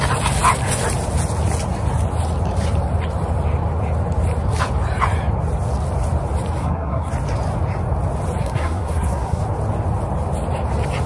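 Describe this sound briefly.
An American Bully dog making small vocal sounds as it chases and tugs at a flirt pole lure, over a steady low rumble of wind on the microphone, with a few short sharper sounds early in the play.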